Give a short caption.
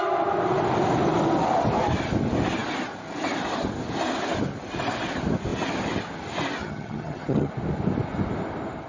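EU44 Husarz (Siemens Taurus) electric locomotive and its passenger coaches passing at speed.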